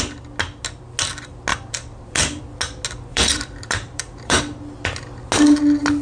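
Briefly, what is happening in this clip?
A small hammer tapping a drift to drive a tight wrist pin into a Harley-Davidson Evo piston.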